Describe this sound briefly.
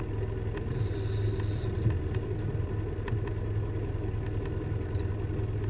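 A boat's engine running steadily at low speed, a deep, even hum.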